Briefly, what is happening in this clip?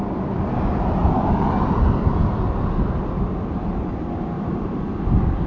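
Road traffic on a busy street: a steady rush of cars passing, without speech.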